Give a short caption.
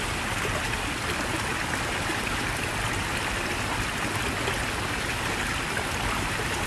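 Heavy mountain stream running, a steady, unbroken rush of water.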